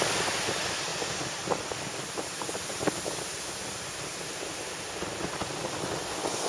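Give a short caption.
Heavy surf breaking on a sandy beach.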